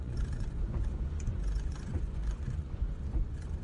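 Steady low rumble of a car's engine and road noise heard from inside the cabin while driving.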